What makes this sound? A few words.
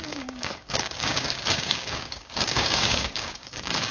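plastic bag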